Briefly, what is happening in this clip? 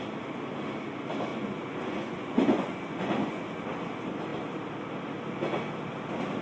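Kanto Railway KiHa 2200 diesel railcar running, heard from inside the car: a steady rumble of engine and wheels on rail. A few sharp knocks from the wheels over rail joints come through.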